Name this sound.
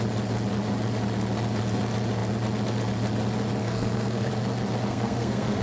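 car engine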